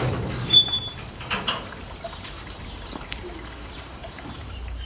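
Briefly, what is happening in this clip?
Green sheet-metal garden gate being unlatched and opened.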